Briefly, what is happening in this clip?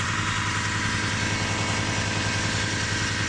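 DAF XF 460's PACCAR MX-13 inline-six diesel idling steadily.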